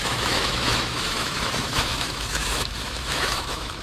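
Thin plastic wrapping crinkling and rustling as a handbag is handled inside it.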